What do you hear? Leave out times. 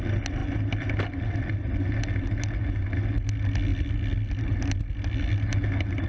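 Wind rushing over the microphone of a camera riding on a bicycle in motion: a steady low rumble, with frequent small clicks and rattles throughout.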